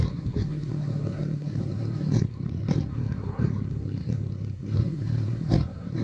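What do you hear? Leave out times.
Hummingbird wings humming as the bird hovers close by, a steady low buzz broken by a few sharp clicks.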